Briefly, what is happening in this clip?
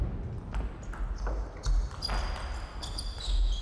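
Table tennis rallies: the ball clicking off the rackets and bouncing on the table in quick irregular taps, with short high squeaks from shoes on the court floor.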